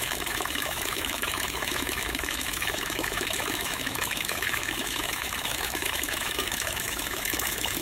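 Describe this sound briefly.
A thin stream of water pouring steadily from a spout into a water-filled, hollowed-out log trough, trickling and splashing.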